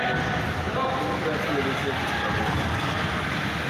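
Indistinct voices of people talking in a large sports hall, over a steady low rumble.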